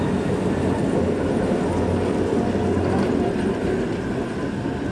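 Vintage electric trams and a trailer car rolling past close by on a curve, steel wheels running on the rails with a steady rolling noise.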